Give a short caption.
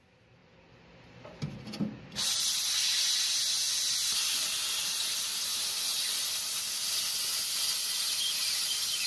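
Plasma cutter cutting through a car's sheet-metal floor, a steady hiss of arc and compressed air.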